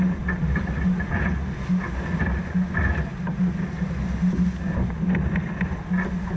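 Sailing catamaran moving fast through the water under spinnaker: wind buffeting the microphone and water rushing past the hulls, with a low pulsing about twice a second.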